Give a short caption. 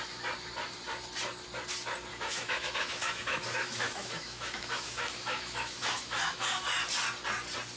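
Samoyed dog panting quickly and evenly, over a steady low hum from large machinery running.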